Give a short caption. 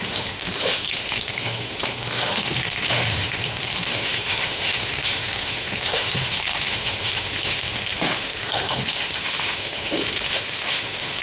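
Peeled shrimp frying in hot oil in a wok, sizzling steadily with fine crackles, while a spatula stirs and now and then knocks and scrapes against the pan.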